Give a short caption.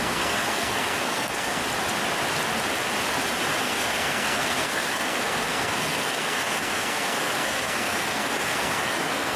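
Heavy tropical rain pouring down in a loud, steady hiss, with strong wind tossing palm fronds and trees.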